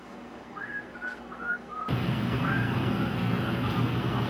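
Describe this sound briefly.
A person whistling a casual tune in short, sliding notes, fairly quiet.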